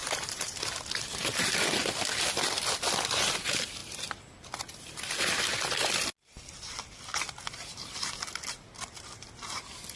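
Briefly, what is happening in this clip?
Dry leaf litter rustling and crackling in irregular bursts as a mushroom with a deep-set stem is dug and cut out of the forest floor by hand.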